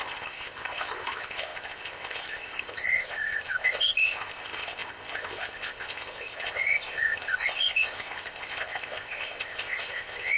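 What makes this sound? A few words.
shama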